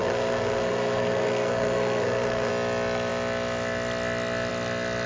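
Breville Barista espresso machine's vibratory pump running with a steady hum while a double shot extracts, working at full brewing pressure, right in the espresso range.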